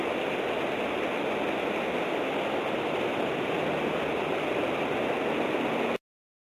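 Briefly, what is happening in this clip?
Muddy river water rushing over a shallow riffle, a steady loud rush.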